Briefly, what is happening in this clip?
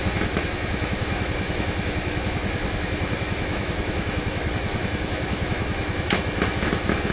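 PYE 39HC valve radio's loudspeaker giving out a steady low thumping with a higher buzz over it. Sharp clicks come as a test capacitor is touched on and off the audio circuit.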